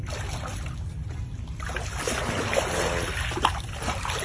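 Pond water sloshing and splashing as an American alligator lunges up for meat held out to it and then swims about beside a man wading waist-deep, over a steady low rumble. There is one brief sharp tap a little past halfway.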